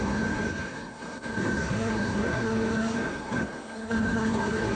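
Horizontal automatic baler's hydraulic power unit running: a steady machine drone with a constant hum, dipping briefly twice.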